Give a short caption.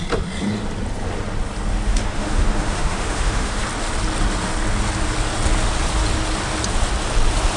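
Bass boat's outboard motor running under way.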